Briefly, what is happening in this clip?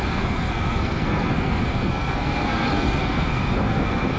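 A vehicle driving at steady speed: a constant rumble of engine, road and wind noise on the microphone.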